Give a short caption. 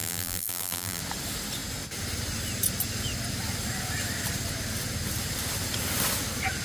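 A young pumpkin's stem snapping as it is broken off the vine.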